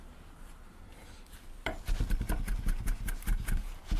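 Chef's knife chopping parsley on a wooden cutting board: a single knock at the start and another just before the midpoint, then rapid, even chopping strokes for the second half.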